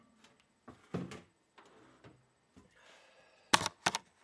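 Oven door shutting after a baking tray goes in. Soft knocks and rustling come first, then a scrape, then a cluster of loud, sharp knocks near the end as the door closes.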